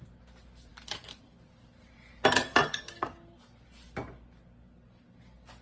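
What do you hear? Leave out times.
Kitchen dishes and utensils clattering and clinking as they are handled, in scattered knocks.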